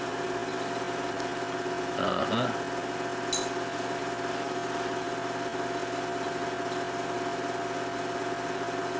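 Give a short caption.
Steady whirring hum of an 8mm home-movie projector running, with a constant pitch.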